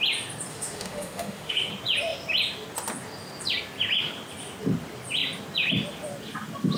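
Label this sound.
bird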